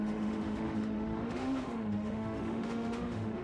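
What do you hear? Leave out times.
Onboard sound of a Nissan Almera GTi rally car's SR20DE four-cylinder engine running hard at a mostly steady pitch.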